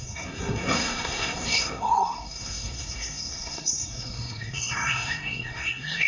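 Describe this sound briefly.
A roomful of caged canaries chirping and twittering: many short overlapping calls and quick rising and falling notes.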